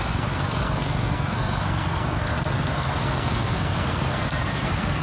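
A vehicle engine idling steadily, a low even rumble, with road traffic around it.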